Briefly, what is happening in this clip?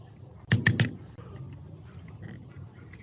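Screwdriver tip worked against the rusted set-screw collar on an overlock sewing machine's shaft, giving sharp metal-on-metal clicks.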